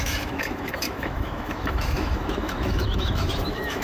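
Outdoor ambience: faint bird calls over a steady low rumble that grows louder about three seconds in.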